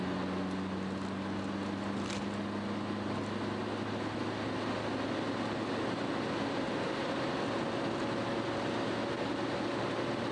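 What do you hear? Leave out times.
Car engine and tyre noise heard from inside the cabin while driving, the engine's pitch holding steady for long stretches with a few drops in pitch.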